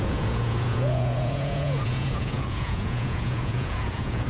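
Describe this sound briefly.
Twin-turbo diesel engine of a longtail riverboat running flat out.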